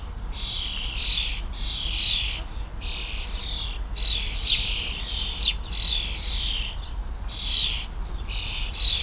Tempelhofer Feld, Berlin - young starlings (Sturnus vulgaris)
a bunch of young starlings (Sturnus vulgaris) tweeting and chatting in a bush, occasionaly fed by their parents
(Sony PCM D50, Primo EM172)
29 June 2019, ~15:00